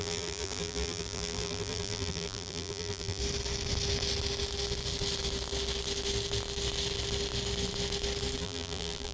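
Stick-welding arc on pipe, a 7018 electrode burning at 85 amps, crackling steadily and evenly as the bead is run up the pipe. A steady hum runs under the crackle.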